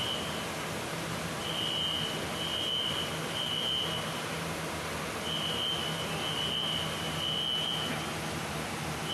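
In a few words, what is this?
fire alarm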